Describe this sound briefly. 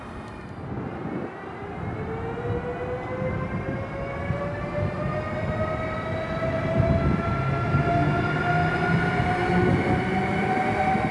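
Passenger train hauled by Siemens Vectron class 193 electric locomotives, the electric traction whining over the rumble of the wheels.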